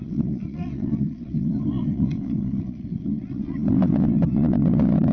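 Low, uneven rumble of wind buffeting the microphone, louder from about two-thirds of the way through, with faint voices of players shouting on the pitch.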